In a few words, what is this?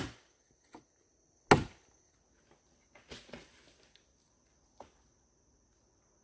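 chopping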